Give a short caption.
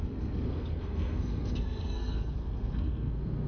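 Car cabin noise while driving: a steady low rumble of engine and road noise.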